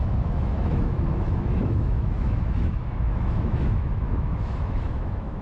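Wind buffeting the microphone in a steady low rumble, over the wash of choppy sea water.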